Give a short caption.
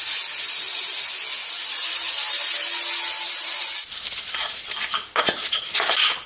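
Sliding miter saw running and cutting a block of wood.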